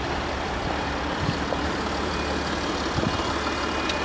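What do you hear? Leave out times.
An engine idling steadily: a low, even hum that holds the same pitch throughout, with a few faint clicks.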